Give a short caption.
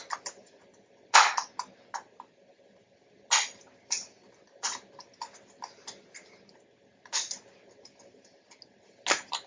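Fingers and fingernails working at a chiclet keycap on an Apple wireless keyboard, trying to pry it off its scissor mechanism: a series of sharp, irregular plastic clicks with faint scuffing between them.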